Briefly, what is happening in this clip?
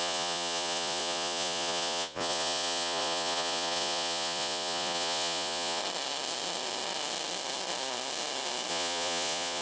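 MIG welding arc from a Chinese MIG 250G inverter welder running 0.030 wire, laying a bead on eighth-inch steel angle iron.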